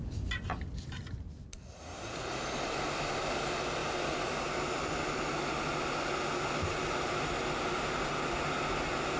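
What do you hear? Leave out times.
A few short clicks.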